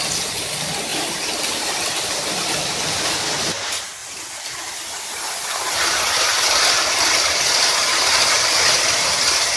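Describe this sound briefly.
Model trains running on layout track: a steady hiss and rattle of wheels on rail with motor noise.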